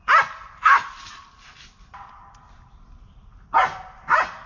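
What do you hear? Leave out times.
Squirrel dog barking treed at a squirrel up a tree.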